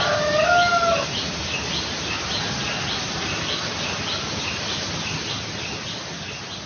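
Rooster crowing: the end of one long crow, held and then dropping at the close, stopping about a second in. Repeated short high chirps and a steady high-pitched drone run behind it.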